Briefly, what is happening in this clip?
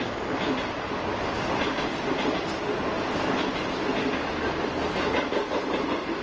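Type 25Z passenger coaches rolling past on the rails, a steady rumble with the wheels clicking over rail joints and points.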